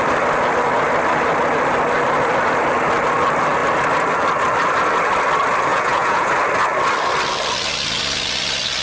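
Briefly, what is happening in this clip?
Tractor engine running steadily with a rapid, even pulsing.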